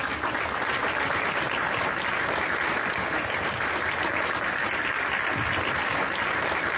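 Audience applauding steadily, a dense crackle of many hands clapping that cuts off suddenly at the end.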